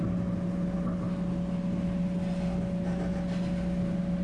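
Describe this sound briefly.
Inside a Long Island Rail Road electric commuter train running at speed.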